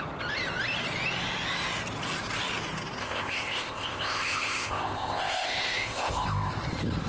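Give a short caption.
Kyosho MP9e 1/8-scale electric buggy lapping a dirt track: its electric motor whine rises and falls as it accelerates and slows, over the noise of tyres on dirt.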